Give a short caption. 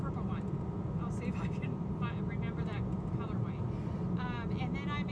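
Steady engine and road drone inside the cab of a moving semi-truck, with a woman talking over it.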